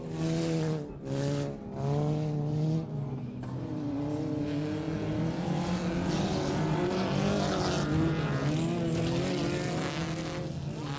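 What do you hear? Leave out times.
Dirt-track autocross cars racing, engines revving hard, the pitch climbing and dropping again and again through gear changes.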